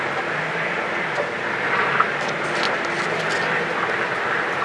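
Steady outdoor background hiss, with a few brief clicks and one sharper tap about two seconds in.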